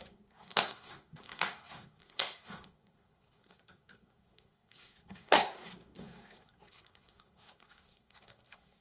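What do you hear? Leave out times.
Thick slime being squished, folded and stretched by hand: a run of sticky clicks and crackles, with several louder pops.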